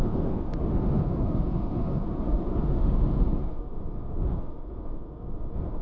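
Motorcycle engine running at a steady pitch while under way, with a heavy low rumble.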